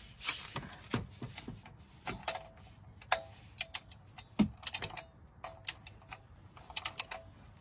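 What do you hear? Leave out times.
Ratcheting torque wrench clicking in short runs as a bolt is tightened, with metal clinks of the tool and two heavier knocks.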